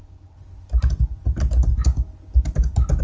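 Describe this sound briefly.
Typing on a computer keyboard.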